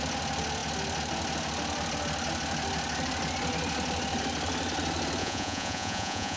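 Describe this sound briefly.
Old car engine idling on a freshly rebuilt carburettor as the idle screw is tuned toward the highest, smoothest idle.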